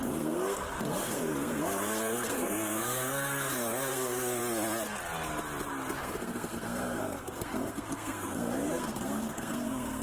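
Two-stroke Husqvarna TE250 enduro dirt bike engine revving up and down as it is ridden over rough, steep ground, its pitch climbing and falling again and again.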